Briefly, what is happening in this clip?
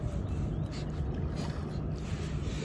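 Low, steady rumble of wind on the microphone, with water lapping against the paddle board.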